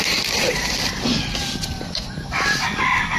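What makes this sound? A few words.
rooster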